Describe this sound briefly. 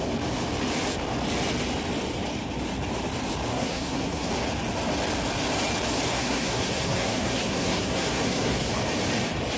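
Passenger train running at speed, heard from a carriage window: a steady rumble of wheels on the track with the clickety-clack of rail joints.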